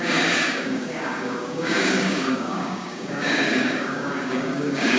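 A person's faint, heavy breathing, one breath about every one and a half seconds, during straight-arm triceps kickbacks with dumbbells, over a faint steady low hum.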